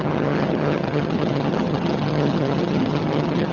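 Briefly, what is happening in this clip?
Ultralight aircraft engine and propeller running at power, heard from the open cockpit.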